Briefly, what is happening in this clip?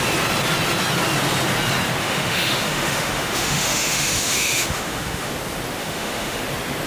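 Sea surf breaking and washing on a pebble beach, a steady rushing noise.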